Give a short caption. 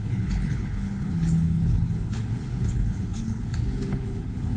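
Ambience of a large indoor hall: a steady low rumble with scattered light clicks and faint, indistinct voices.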